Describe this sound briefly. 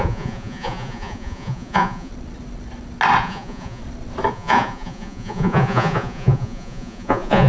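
Wooden puzzle pieces and a wooden puzzle board knocking and clattering against a wooden table as a toddler handles them: a dozen or so sharp, irregular knocks, some in quick clusters.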